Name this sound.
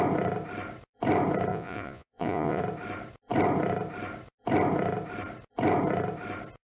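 lion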